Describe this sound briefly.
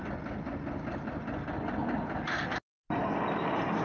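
Tractor engine running steadily, powering a tractor-mounted borewell rig that is lifting pipes out of the well.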